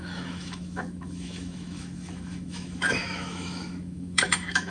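Adjustable wrench working the forcing nut of a seal-installer tool, driving a new inner axle seal into a Jeep TJ front axle housing: soft rubbing sounds and a few light metal clicks near the end as the wrench is reset on the nut, over a steady low hum.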